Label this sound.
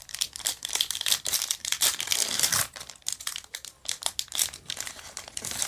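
booster pack wrapper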